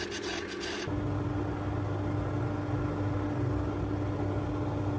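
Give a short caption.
Wood lathe running with a steady hum while an oak trowel handle spins and is worked by hand against the turning wood.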